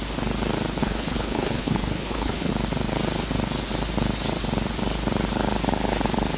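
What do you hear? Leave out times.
Three-month-old kitten purring softly and steadily while being stroked, a sleepy purr of contentment and wanting affection.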